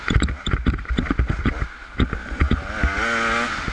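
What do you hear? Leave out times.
A camera carried fast along a rocky dirt trail: constant rattling and knocking from the rough ground, with heavy wind buffeting on the microphone. A pitched whine rises in pitch briefly several times.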